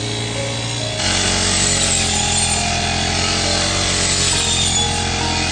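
Small engine of a rice harvester running steadily under load, getting louder and noisier a little over a second in.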